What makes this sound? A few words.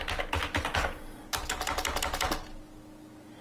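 keyboard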